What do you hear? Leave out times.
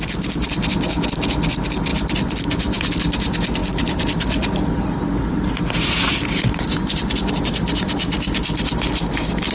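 Foil probiotic sachet crinkling and being tapped and shaken as its powder is sprinkled onto chicken and rice.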